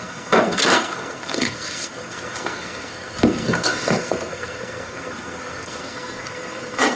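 Tomato masala simmering in an aluminium pot on a gas burner, a steady faint bubbling and hiss, broken by sharp clinks of a steel spoon against the pot and the stovetop, the two loudest about half a second in and a few lighter ones over the next few seconds.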